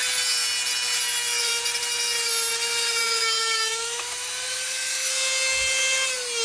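Old Dremel rotary tool spinning a diamond grinding disc inside a TungstenMate tungsten-grinder attachment, with a steady high whine. For about four seconds a tungsten electrode is sharpened against the disc, adding a gritty hiss. Near the end the tool is switched off and the whine falls in pitch as the motor spins down.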